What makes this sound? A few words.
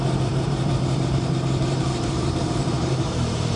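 tractor engine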